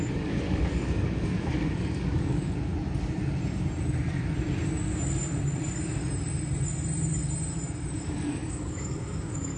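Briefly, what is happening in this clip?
A diesel-hauled passenger train's coaches running past at speed: a continuous rumble and clatter of steel wheels on the rails.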